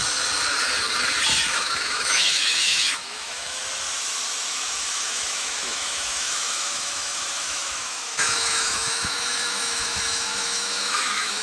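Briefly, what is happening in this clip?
Angle grinder with a thin 1 mm cut-off disc cutting into a rusty steel block: a loud, steady grinding whine whose pitch sags and recovers as the disc is pressed into the cut.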